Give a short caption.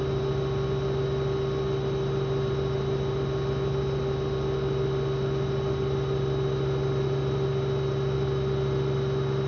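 Steady hum made of a few constant tones over faint hiss, with no other events.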